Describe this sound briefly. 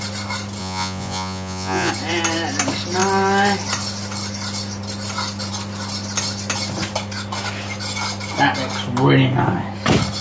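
A spoon stirring gravy in a saucepan on an electric hob, clicking and scraping irregularly against the pan as the gravy is worked until it thickens. A steady low hum runs underneath.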